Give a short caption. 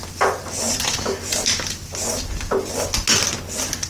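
Electrical cable and plug connector being handled against the surface grinder's base: rustling with a few sharp clicks and knocks.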